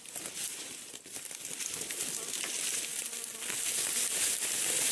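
Footsteps crunching through dry leaf litter and twigs, with branches scraping and snapping as a person pushes through scrub, getting louder as he passes close by in the second half.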